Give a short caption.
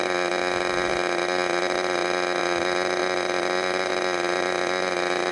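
Modified K&B .61 two-stroke glow-fuel model airplane engine running with its propeller on a test stand.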